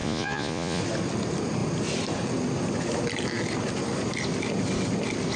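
Steady outdoor background hum with a short high squeak about half a second in and a few sharp soft clicks spaced about a second apart in the second half.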